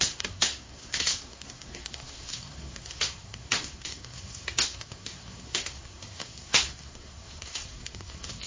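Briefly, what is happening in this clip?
Fire crackling, with irregular sharp pops and snaps over a low steady rumble.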